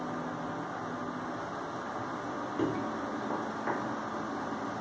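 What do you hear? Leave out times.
Induction cooktop heating a steel saucepan of sugared water: a steady hum with a faint hiss.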